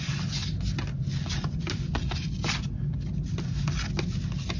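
Freshly pulled 1986 Topps cardboard baseball cards flipped one at a time from hand to hand, sliding against each other in soft, irregular papery ticks and rustles.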